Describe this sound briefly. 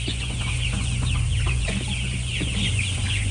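A large flock of young chicks peeping constantly, many high chirps overlapping into a continuous chorus, over a low steady hum.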